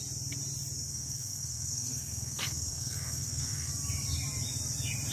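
Steady high-pitched chorus of insects, with a low steady rumble underneath and two faint clicks, one about halfway and one near the end.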